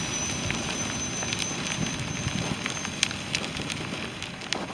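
Fire burning on a New Holland T175 tractor and the debris around it: a steady hiss of flames with scattered crackles and pops.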